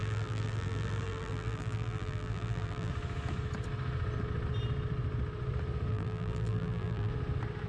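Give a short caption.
KTM motorcycle engine running steadily at low speed, with a constant deep rumble and a faint steady tone above it.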